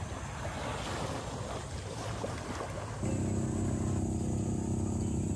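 Small waves washing onto a sandy beach, with wind on the microphone. About three seconds in, the sound cuts abruptly to a louder steady low hum.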